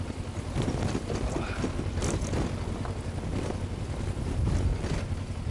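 Kawasaki Versys-X 300 motorcycle running steadily as it is ridden over rough dirt trail, with wind on the microphone and scattered knocks and clatter from the ride.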